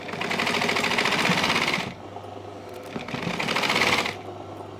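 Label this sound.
sewing machine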